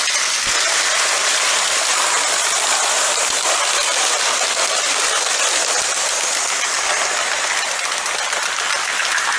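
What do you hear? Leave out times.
Gauge 1 live-steam model locomotives: a fast, even stream of exhaust beats over steam hiss.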